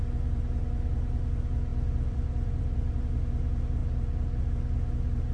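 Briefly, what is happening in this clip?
Bus running, heard from inside: a steady low hum with a few constant tones and no change in pitch.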